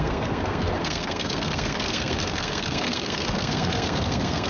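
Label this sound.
rain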